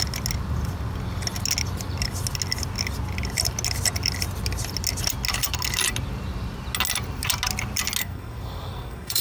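Metal hand tools clinking and tapping against an engine's cylinder head as a socket extension and a screwdriver are worked in and out of the spark plug bores: irregular sharp clicks, bunched in small clusters.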